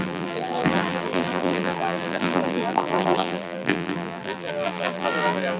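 Bowling alley din: people talking, broken by about four sharp thuds of bowling balls.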